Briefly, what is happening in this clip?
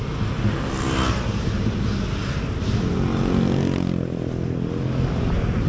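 Motorcycle riding in city traffic: steady engine and road rumble.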